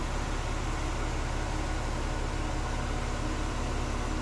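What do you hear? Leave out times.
Semi truck's diesel engine running steadily while it powers the hydraulic hoist raising a dump trailer's bed.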